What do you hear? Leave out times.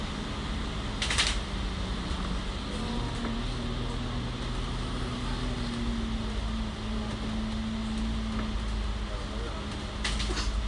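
Inside an ADL Enviro500 MMC double-decker bus on the move: its Cummins L9 Euro 6 diesel and ZF Ecolife automatic gearbox run under a steady drone over road rumble.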